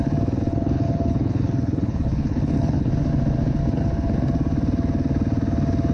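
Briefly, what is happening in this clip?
KTM EXC-F four-stroke enduro bike engine heard from on board while riding a wooded trail. The engine runs loud and steady, its revs rising and falling continually with throttle and gear changes.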